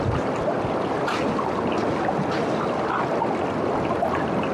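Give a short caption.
Shallow river water flowing steadily through and around a sluice box.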